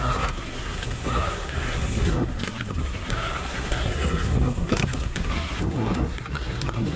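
Mountain bike rolling fast down a gravel and dirt trail: tyres crunching over loose stones with scattered rattles and knocks from the bike, under loud wind noise on the microphone.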